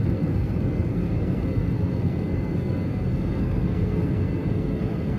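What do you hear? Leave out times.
Steady cabin noise inside an Airbus A320-214 descending toward landing: a low, even rumble of airflow and its CFM International CFM56-5B engines, with faint steady whining tones above it.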